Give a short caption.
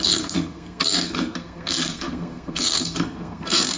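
Socket ratchet wrench clicking as it tightens the handle bolt.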